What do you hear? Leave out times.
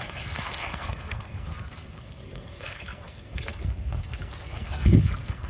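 Shallow pond water splashing and trickling as a child wades through it and handles fish in a floating metal pot.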